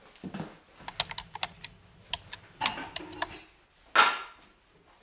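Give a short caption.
Kitchen handling sounds: a scatter of quick light clicks and clinks of things being handled and set down on a counter.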